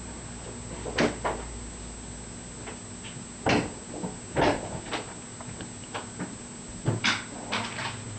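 A few sharp knocks and clacks at irregular gaps, the loudest about halfway through, over a steady hiss with a thin high whine.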